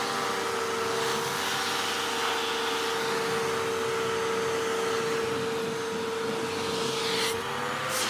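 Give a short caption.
Hoover vacuum cleaner running with a steady high motor whine as its hose sucks sand and bits of cut-up pencil-top eraser off a tabletop, with a few sharp ticks of debris going up the hose.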